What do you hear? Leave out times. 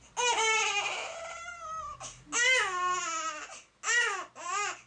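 Baby crying: two longer wails.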